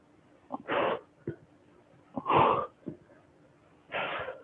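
A man's forceful breaths from the effort of butterfly crunches, three of them about a second and a half apart, each with a short click just before it.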